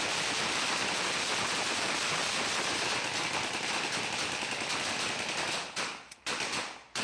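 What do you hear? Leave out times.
Automatic gunfire from a rifle fired into the air, very loud, in long rapid bursts.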